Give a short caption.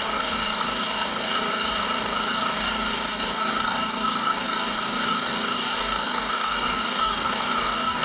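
Dental suction machine running steadily: a continuous motor hum with a hiss of air drawn through the suction tip.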